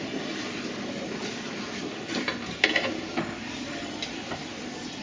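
A metal ladle stirring broth in a large stainless-steel stockpot, with a few light knocks against the pot about halfway through over a steady hiss.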